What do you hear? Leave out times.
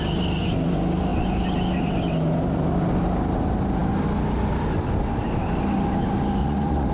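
Racing go-kart engines running on a track, the engine pitch wavering up and down as they accelerate and lift through the corners.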